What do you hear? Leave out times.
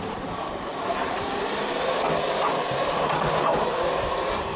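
Homemade self-propelled garden wheelbarrow with a front snow blade clearing a path: the blade scrapes and crunches through snow over paving, with scrapes and knocks, while the cart's geared electric drive runs. The noise falls away briefly a few times.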